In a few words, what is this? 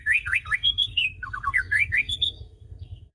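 songbird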